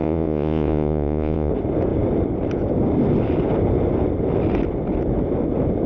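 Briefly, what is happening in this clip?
Wind buffeting the microphone of a mountain bike's on-board camera while riding, a steady low rumble mixed with the tyres rolling over a dirt and gravel trail, with a few faint rattles.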